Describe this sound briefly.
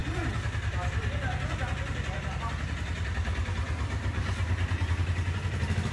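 A steady low drone like a running motor, swelling and easing a little in level, with faint voices over it.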